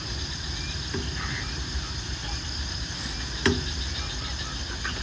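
Night insects, crickets among them, calling steadily over a low background rumble. One sharp click sounds about three seconds in.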